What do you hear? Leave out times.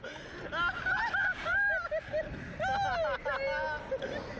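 Two riders on a reverse-bungee Slingshot ride screaming and shrieking in rising and falling cries.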